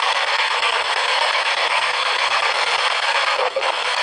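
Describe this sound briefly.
Spirit box (a radio sweeping rapidly through stations) giving a steady, loud hiss of static.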